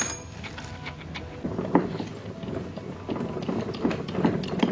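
Metal clicking and rattling from the camshaft sprocket, timing chain and other parts of a Honda XR250 four-stroke cylinder head being worked loose by hand. There is a sharp click at the very start, then irregular clicks and rattles.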